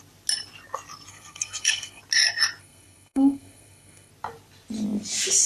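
A metal spoon stirring sauce in a container, with a few sharp clinks and taps as it knocks against the sides and is set down.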